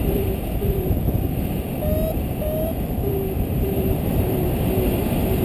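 Wind rushing over the microphone of a paraglider in flight, with a variometer beeping steadily, a little under two short beeps a second, which signals a climb. About one and a half seconds in, two higher, slightly rising beeps sound, then the lower beeping resumes.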